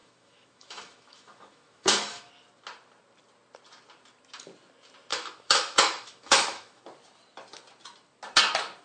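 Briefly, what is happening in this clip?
Hands working an electrical cable and tools inside a sheet-metal fluorescent light fixture: irregular clicks, taps and rustles, with about four louder scrapes spread through.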